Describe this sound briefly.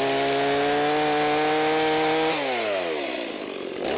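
Two-stroke Stihl chainsaw revved and cutting into a log at full throttle in two long passes, its pitch sagging slightly under load.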